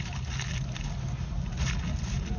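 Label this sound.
cooing bird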